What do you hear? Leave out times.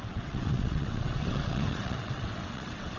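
Wind buffeting the microphone over small waves washing in shallow seawater at a sandy shore.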